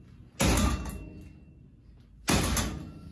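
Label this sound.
ceiling fan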